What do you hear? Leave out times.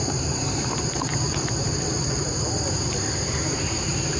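Steady, high-pitched chorus of forest insects, a continuous shrill drone.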